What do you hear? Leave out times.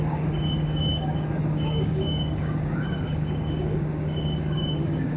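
Steady low electrical hum.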